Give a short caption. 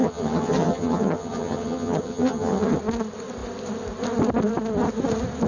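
Honeybee colony buzzing loudly around a freshly opened hive, many bees in flight with a wavering drone: an agitated colony. Many sharp clicks sound through the buzzing.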